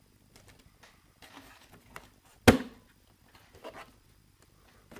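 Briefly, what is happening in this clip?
A trim strip being pressed and knocked into place along the edge of a panelled ceiling by hand, with light rustling and handling noise. There are sharp knocks.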